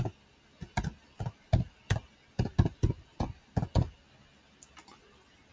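Computer keyboard typing: a quick, uneven run of key clicks for about five seconds, then a couple of faint clicks near the end.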